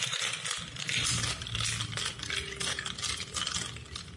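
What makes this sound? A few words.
spoon stirring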